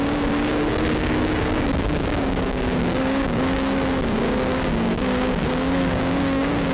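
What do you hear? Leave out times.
Compact speedcar's engine running hard in a race, heard loud and close from a cockpit-mounted camera. Its pitch climbs and dips several times as the driver works the throttle through the turns.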